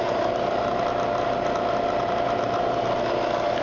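Bridgeport Series I vertical mill's 2 HP spindle motor and drive running steadily, the spindle turning forward in the low range at about 120 rpm: a steady hum with a mid-pitched whine.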